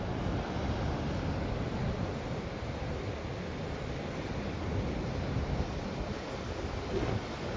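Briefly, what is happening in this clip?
Rough sea surf breaking on a rocky shore in a steady wash of noise, with strong wind buffeting the microphone.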